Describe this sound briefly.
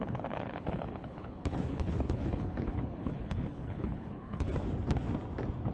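Fireworks display: aerial shells bursting one after another in a dense, continuous run of bangs and sharp cracks.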